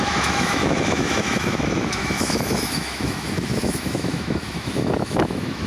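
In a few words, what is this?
freight train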